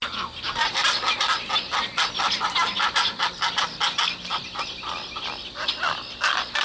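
Birds calling: a dense, irregular run of sharp clicking and chattering calls.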